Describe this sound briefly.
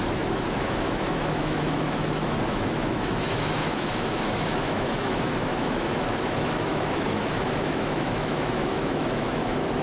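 Steady rumble and hum of the car ferry Koningin Beatrix's engines and propulsion as it manoeuvres into its berth, with wind and water noise on deck.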